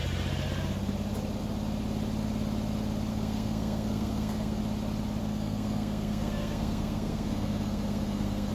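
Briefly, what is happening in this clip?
Engine-driven circular sawmill running steadily while its large blade cuts a log and the carriage moves.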